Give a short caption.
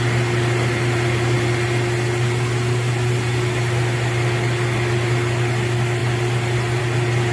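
Car mat washing machine running through its wash cycle on a mat inside it: a steady, loud motor hum with a thinner, higher whine above it.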